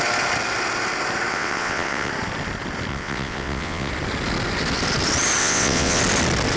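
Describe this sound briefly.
HobbyKing Trooper 1/10 short-course RC truck heard from an onboard camera while lapping on tarmac.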